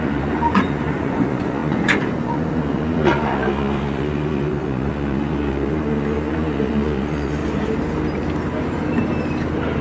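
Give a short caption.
Hydraulic excavator working: the diesel engine runs steadily under load with a wavering hydraulic whine, broken by sharp clanks and knocks from the bucket, soil and stones.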